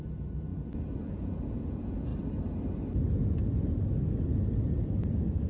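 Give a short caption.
Jet airliner's engines heard from inside the cabin during the takeoff roll.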